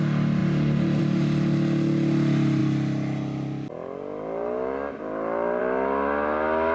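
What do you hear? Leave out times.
Ducati Hypermotard 821 Testastretta 11° L-twin through a REMUS HyperCone slip-on exhaust.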